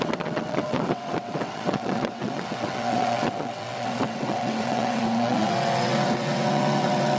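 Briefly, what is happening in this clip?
Jet boat running at speed, with water and wind noise.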